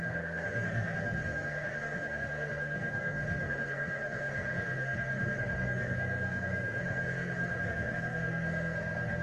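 Steady droning hum with a constant high-pitched whine held over it, unchanging throughout.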